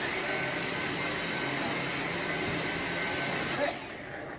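Cordless stick vacuum cleaner switched on for a short burst: its motor runs with a steady high whine for about four seconds, then is switched off and winds down.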